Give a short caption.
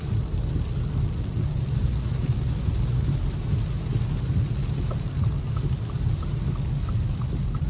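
Heavy rain falling on a moving car, heard from inside the cabin as a steady, even rush over a dense low rumble of the car and its tyres on the wet road.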